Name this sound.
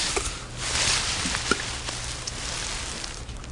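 rustling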